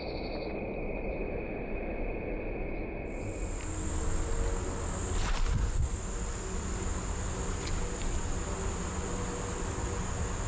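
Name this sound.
insects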